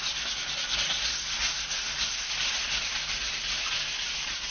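Hand sanding a stained walnut tabletop with a small abrasive pad: a scratchy hiss in quick, even back-and-forth strokes.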